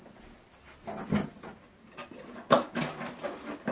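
Cables being handled and unplugged behind a TV and soundbar: a few scattered knocks, clicks and rustles, the loudest about three seconds in.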